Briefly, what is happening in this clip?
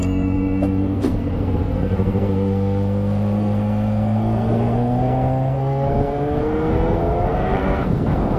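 Motorcycle engine accelerating away.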